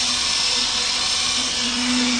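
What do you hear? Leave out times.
Handheld electric concrete needle vibrator running in wet slab concrete: a steady motor hum whose pitch dips and recovers several times, over a hiss.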